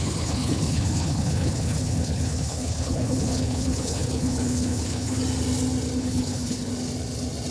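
GE AC4400CW-type diesel locomotive running as the rear pusher unit of a loaded coal train as it passes and pulls away, with a steady engine rumble. A steady hum comes up about one and a half seconds in and fades near the end as the locomotive draws away.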